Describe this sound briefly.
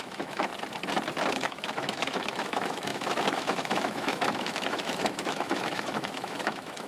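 Dime- to penny-size hail falling hard, a dense, continuous patter of tiny hits that stays steady throughout.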